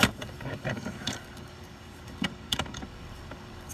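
Metal wrenches clicking and knocking against an A/C liquid-line fitting while working a very tight connection loose: one sharp knock just after the start, then a few lighter clicks.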